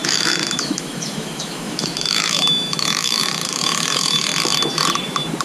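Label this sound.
fishing reel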